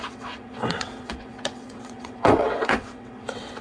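Light handling noises of craft supplies on a desk, a few small clicks, and one short louder sound about two and a half seconds in.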